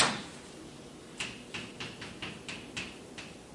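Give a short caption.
Chalk writing on a blackboard.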